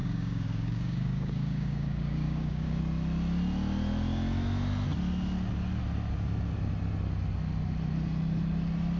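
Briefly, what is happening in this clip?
KTM 790 Duke's parallel-twin engine under way.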